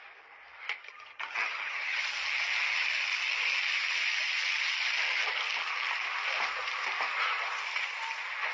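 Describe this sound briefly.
Outdoor shower running: a steady hiss of water spraying and splashing onto a person and wet concrete, with a few sharp knocks.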